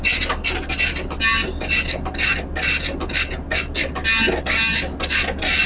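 JRC NKG-900 Inmarsat-C dot-matrix printer printing, its print head buzzing across the paper in short line-by-line passes, about four a second. It stops near the end.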